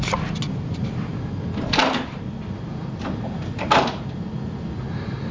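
A closed interior door's lever handle and latch rattling and knocking about five times, loudest about one and a half and three and a half seconds in, as a cat on the other side jumps at and pulls the handle to open the door.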